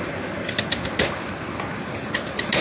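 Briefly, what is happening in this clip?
Steel knife blade scraping and peeling a thin plant stem in short, irregular strokes.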